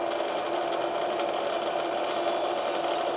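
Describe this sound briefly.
Bridgeport vertical milling machine running steadily, a constant hum with a faint high whine on top.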